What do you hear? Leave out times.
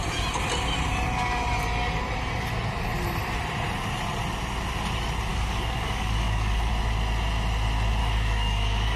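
Heavy diesel engines of a JCB tracked excavator and tipper trucks running steadily, a low rumble.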